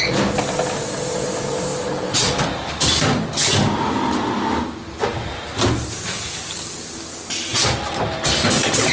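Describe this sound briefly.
Eye-drop bottle blow-moulding machine running: a steady hum broken by irregular loud clanks and short bursts of noise, bunched in clusters.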